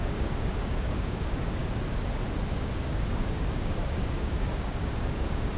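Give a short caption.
Brown noise: a steady, unchanging rushing noise, heaviest in the deep bass and growing fainter toward the treble, like a deep rumble more than a hiss.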